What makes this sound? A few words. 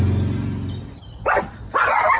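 dog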